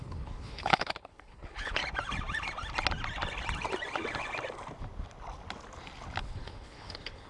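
A hooked bass splashing and thrashing at the water's surface as it is reeled toward the boat, loudest from about one and a half to four and a half seconds in. Wind rumbles on the microphone at the start.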